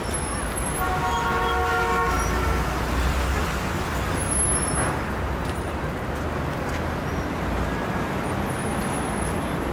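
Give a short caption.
City street traffic: a steady rumble of buses and cars passing.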